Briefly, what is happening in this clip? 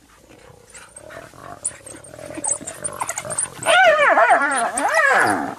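African wild dogs and a spotted hyena squabbling over a kill. Short scuffling noises come first.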